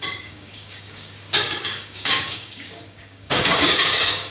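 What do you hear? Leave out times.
Dishes, pots and cutlery clattering: a handful of separate knocks and clinks.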